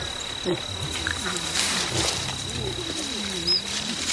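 Mountain gorillas making low rumbling, wavering vocalisations as they feed, over one steady high insect note.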